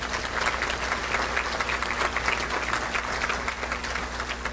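Audience applauding: dense clapping from a large crowd that starts suddenly and thins out near the end.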